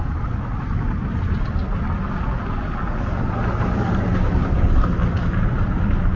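City street ambience: steady traffic noise that swells to its loudest about halfway through, over a low rumble.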